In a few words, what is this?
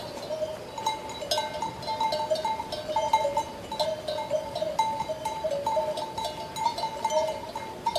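bell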